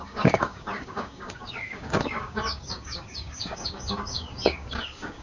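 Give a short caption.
Cleaver chopping tomatoes on a wooden chopping block: sharp single chops at an uneven pace.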